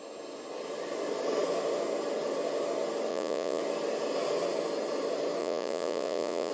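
Kabolite 970 RC hydraulic excavator running, its hydraulic pump and engine sound module making a steady whir as the arm and bucket move. The whir swells louder about a second in and drops back just before the end.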